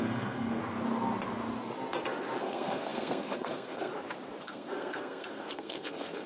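Two wild turkey gobblers fighting: scattered sharp clicks and scuffling, coming more often toward the end.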